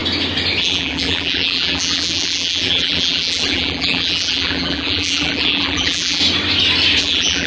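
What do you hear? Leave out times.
Budgerigar chattering: rapid, scratchy chirps and warbles in clusters that come and go, over a faint steady hum.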